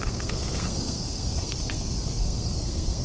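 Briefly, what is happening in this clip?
Outdoor ambience: a steady high-pitched insect drone.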